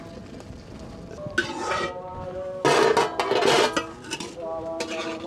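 Metal cooking pots and utensils clanking and scraping in a few clattering spells from about one and a half seconds in, the metal ringing on after each.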